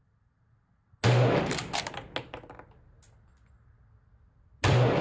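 Two rifle shots from a Lee-Enfield No. 1 Mk III bolt-action firing .303 British, about three and a half seconds apart. Each loud crack is followed by a decaying tail and a spatter of sharp clicks.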